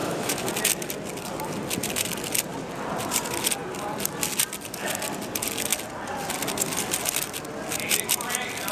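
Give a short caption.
Quick, irregular plastic clicking and clacking of an Angstrom MGC 4x4 speedcube being turned fast by hand during a timed solve, over the chatter of a large hall.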